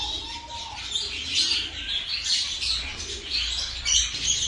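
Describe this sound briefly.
Many small birds chirping and twittering without pause, with quick repeated trills and some lower calls underneath.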